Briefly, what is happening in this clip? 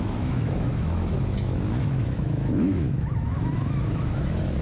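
Stark Varg electric motocross bike ridden hard on a dirt track: a steady rush of wind over the helmet camera's microphone and tyres over loose dirt, with a faint whine from the electric motor that rises and falls with the throttle and no combustion engine note.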